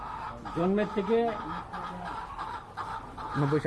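A shed full of caged laying hens clucking steadily in the background, with a man's speech over it.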